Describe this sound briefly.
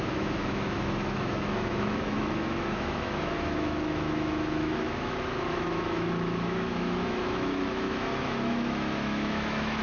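Turbocharged diesel engine of a John Deere pulling tractor revving while hooked to the sled.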